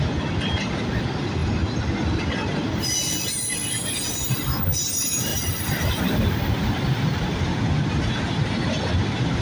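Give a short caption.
Freight train of autorack cars rolling past, a steady rumble of wheels on rail.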